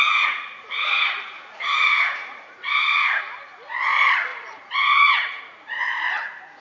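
An animal calling over and over in a steady rhythm, about one short, harsh, falling call a second.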